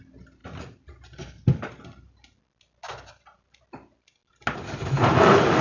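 Plastic clicks and knocks as an action camera and its plastic mount are handled and pressed against a bicycle helmet. About four and a half seconds in, a louder hiss-like noise starts and lasts nearly two seconds.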